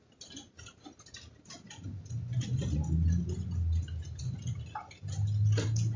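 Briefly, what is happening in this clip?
Close-up eating sounds: dalandan orange segments being pulled apart and chewed, with small clicks and soft thuds of fingers and fruit on a plate.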